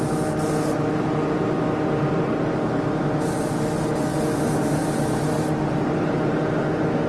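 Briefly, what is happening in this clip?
HVLP turbine sprayer and spray-booth exhaust fan running with a steady hum.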